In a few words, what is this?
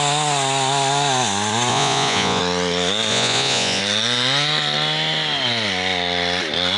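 chainsaw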